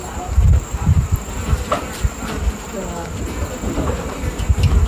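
Insects buzzing over a steady faint high hum, with a few dull low thumps, the loudest about half a second to a second in.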